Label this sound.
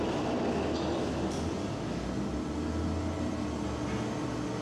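sheet metal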